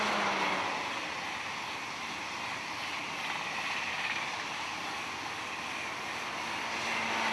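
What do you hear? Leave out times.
Class 373 Eurostar high-speed electric train passing at speed.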